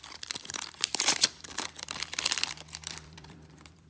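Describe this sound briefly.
Foil Yu-Gi-Oh! booster pack wrapper being torn open and crinkled in the hands.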